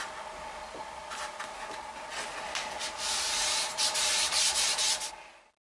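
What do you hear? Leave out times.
Hands rubbing and pressing a thin quarter-sawn oak veneer flat onto a glued panel: soft dry rubbing that builds into several louder hissing strokes.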